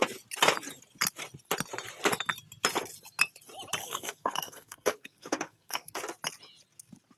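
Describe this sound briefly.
Bricklaying by hand.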